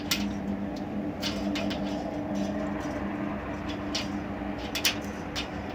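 Steel pliers clicking and scraping against a brass MICC cable gland as its nut is worked tight, with a few irregular sharp clicks and two in quick succession near the end. A faint steady hum runs underneath.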